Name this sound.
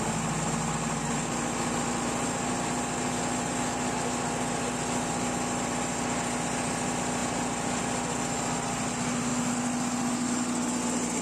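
tractor engine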